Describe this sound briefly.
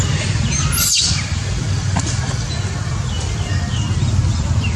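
Baby macaque giving short, high-pitched squeals while dangled upside down.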